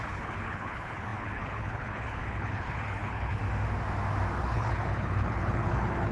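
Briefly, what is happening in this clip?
Jet engines of a Boeing 737-800 running as the airliner moves along the runway, a steady heavy low rumble.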